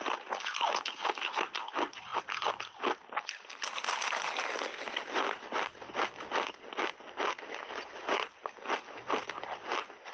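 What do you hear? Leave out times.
Crushed ice mixed with fruit crunched and chewed in big mouthfuls close to a clip-on microphone.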